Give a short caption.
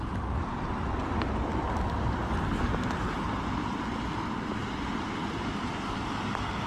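Wind buffeting the microphone in a sleety snow shower: a low rumble under a steady hiss.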